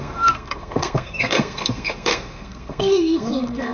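Several sharp plastic clicks of a children's pop-up toy, its lids being pressed and snapped shut one at a time. A small child's voice comes in near the end.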